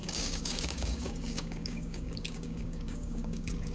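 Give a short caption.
Close-up eating sounds: chewing on chicken wings and licking fingers.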